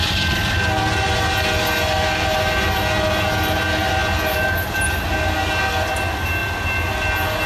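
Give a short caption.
Diesel-hauled freight train rumbling as it pulls away, slowly fading.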